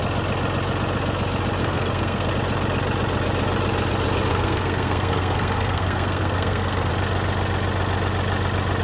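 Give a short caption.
Yanmar YM2202D compact tractor's diesel engine idling steadily.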